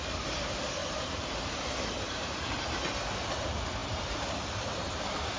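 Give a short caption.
Freight train of auto rack cars rolling past at close range.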